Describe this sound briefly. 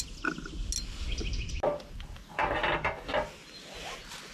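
Scattered light clicks and knocks of cooking things being handled at a wooden table, with a few short bird chirps.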